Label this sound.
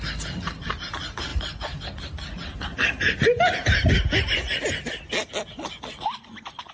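laughter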